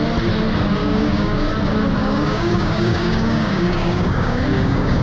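Volvo drift car's engine revving under throttle through a slide, its note rising and falling, heard from inside the cabin together with heavy road and wind noise.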